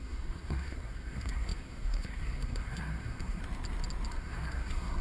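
Wind buffeting the camera microphone and tyre rumble as a road bike rolls down a steep lane, with light clicks a few times a second.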